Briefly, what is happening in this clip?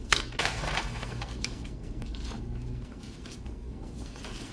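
Paper and card being handled: postcards, paper scraps and tissue paper rustling and crinkling in irregular bursts.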